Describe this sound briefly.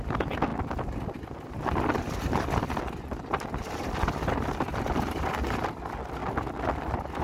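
Wind buffeting the microphone, rising and falling in gusts.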